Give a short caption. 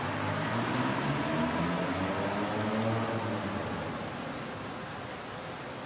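Steady rain, a constant hiss.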